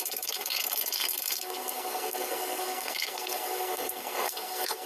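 Batter balls deep-frying in hot oil in an enamel pan, sizzling and crackling. The crackle is densest for the first second and a half, then settles to a steadier sizzle with scattered pops. A few sharp clicks come near the end as a metal ice-cream scoop adds more batter.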